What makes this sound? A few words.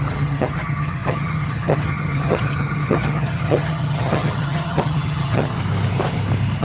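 footsteps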